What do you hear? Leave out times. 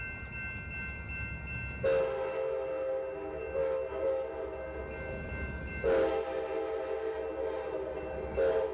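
Passenger train horn blown over and over as the train approaches, in a run of long and short blasts with uneven gaps.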